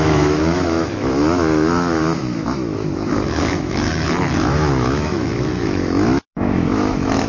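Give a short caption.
Honda dirt bike engine heard close up from on board, revving up and falling back again and again as the rider shifts through the gears.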